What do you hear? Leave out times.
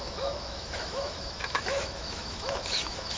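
Outdoor pond-side ambience.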